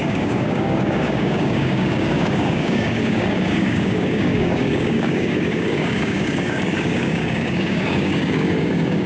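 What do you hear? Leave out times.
A procession of vintage motorcycles riding slowly past, their engines running together in a loud, continuous mix of engine noise.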